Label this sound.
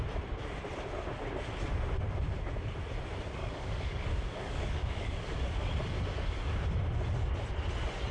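train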